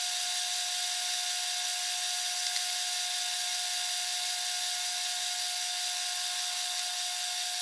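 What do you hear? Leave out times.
Metal lathe parting off a thick-walled aluminium tube.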